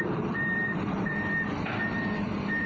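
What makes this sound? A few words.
excavator alarm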